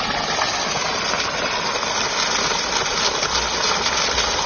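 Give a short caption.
Water gushing steadily from a pump's discharge hose into a shallow flooded rice paddy: a constant rushing hiss, with the pump's engine running under it.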